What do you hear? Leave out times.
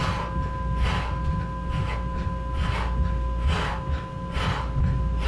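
A woman breathing hard in rhythm while doing jumping jacks.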